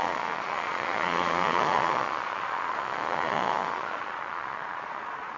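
Airbus A380's four turbofan engines on final approach: a steady rushing jet noise that swells to its loudest about two seconds in, stays up until just before four seconds, then slowly fades.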